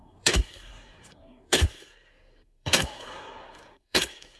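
Five shots from a Sako P94S .22 LR bolt-action rimfire rifle firing SK Standard Plus ammunition, a little over a second apart, each trailing off in a short echo.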